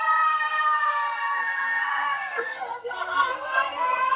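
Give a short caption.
A group of young women screaming with excitement.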